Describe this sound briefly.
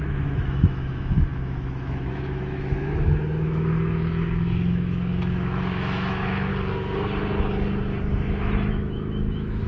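Four-wheel-drive truck's engine pulling away up a gravel track, its note rising slowly and steadily.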